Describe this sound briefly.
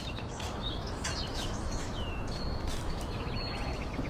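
Yard ambience with small birds chirping, scattered clicks and knocks of a knife on a wooden cutting board and of metal skewers.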